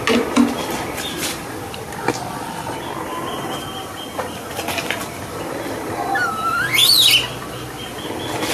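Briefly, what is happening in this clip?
Cloth rustling and soft handling noises as a baby monkey in a towel is dressed.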